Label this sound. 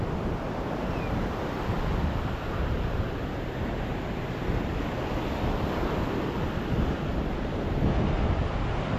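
ocean waves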